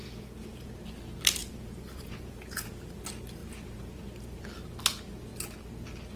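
A Pringles cheddar cheese crisp being bitten and chewed: two sharp crunching snaps about three and a half seconds apart, with fainter crunches of chewing between them.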